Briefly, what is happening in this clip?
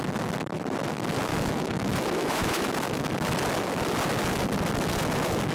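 Cigarette-type offshore powerboat running at speed: a loud, steady rush of wind buffeting the microphone over the engine and hull noise.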